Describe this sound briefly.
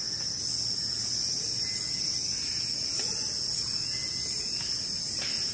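Amazon rainforest insect chorus: a dense, steady, high-pitched shrill drone of many insects.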